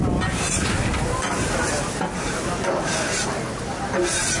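Griddle sizzling steadily, with about half a dozen sharp scrapes and clicks of metal utensils on trays, two of them longer and hissy.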